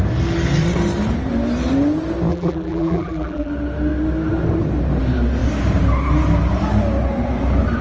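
Stunt cars drifting: engines revving up and down over and over, with tyres squealing and skidding, loudest about half a second in and again about five and a half seconds in.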